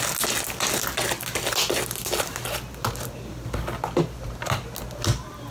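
Hands stretching, pressing and squishing a large batch of slime, making quick sticky clicks and pops. They come thick and fast for about the first three seconds, then as a few single pops near the end.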